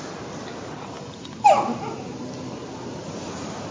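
A baby macaque gives one short, loud cry about one and a half seconds in, falling in pitch.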